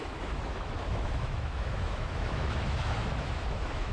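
Sea surf washing and breaking around rocks, with strong wind buffeting the microphone as a steady low rumble.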